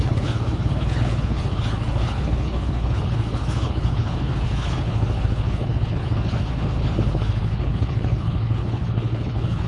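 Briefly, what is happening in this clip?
Vehicle engine running steadily, a low drone that holds an even level throughout, with a few faint clicks and rattles.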